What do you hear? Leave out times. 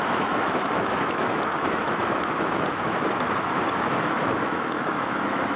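Steady wind and road noise from a Yamaha XT660 motorcycle riding along a road at speed, with wind rushing over the camera microphone.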